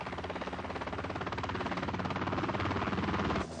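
Helicopter rotor chopping in rapid, even beats, growing louder, then cutting off suddenly near the end.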